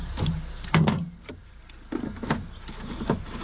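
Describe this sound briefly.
Irregular clicks, knocks and clunks.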